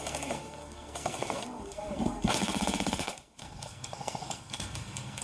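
An airsoft electric gun fires one full-auto burst of about a second, rapid even cracks at roughly twenty a second, starting a little past the middle.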